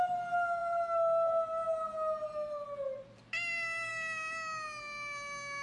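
A domestic cat giving two long, drawn-out meows, each held for seconds with its pitch slowly sinking; the second begins about three and a half seconds in.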